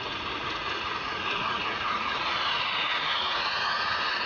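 Model steam locomotive and passenger train rolling past on the track, a steady mechanical running and rattling of wheels and motor that grows louder to a peak about three seconds in as the train passes, then eases a little.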